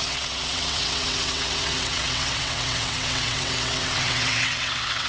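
Cod fillets sizzling in hot garlic olive oil in a cast-iron skillet: a steady, loud frying hiss that began as the fish went into the pan, with a steady low hum underneath.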